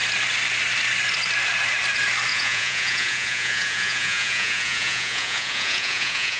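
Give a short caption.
Battery-powered TrackMaster toy train running on plastic track: a steady whir and rattle from its small geared motor and wheels, with the motor's pitch wavering slightly.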